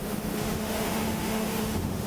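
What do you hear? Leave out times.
Multirotor drone's electric motors and propellers buzzing steadily, picked up by its own onboard camera, the pitch wavering slightly as it holds and turns, with wind noise on the microphone.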